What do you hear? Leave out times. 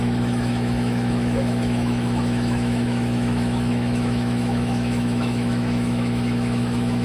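Saltwater aquarium pump running with a steady low hum, over a faint wash of circulating water.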